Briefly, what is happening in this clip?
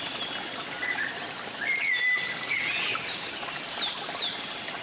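Small birds singing in short chirping phrases over a steady trickle of running water.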